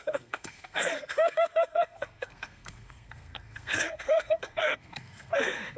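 A person laughing in quick runs of 'ha-ha-ha', twice, with scuffs and clicks of feet on dry leaves and bare ground.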